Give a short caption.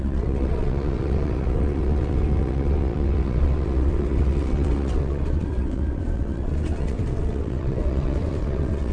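Scania K280IB coach's DC9 five-cylinder diesel running.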